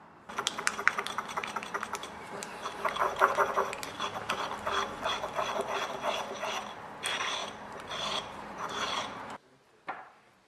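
A pestle grinding and stirring pigment paste in a mortar: a quick, rasping, scraping rub with a ringing squeak. It starts about half a second in and stops suddenly about a second before the end.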